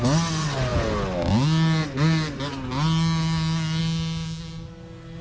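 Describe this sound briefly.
Mini dirt bike engines revving hard, the pitch climbing and dropping over and over as the riders work the throttle and shift.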